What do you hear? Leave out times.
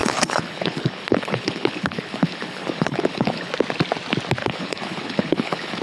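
Rain falling on a lake: a steady patter of drops hitting the water, with single close drops ticking sharply.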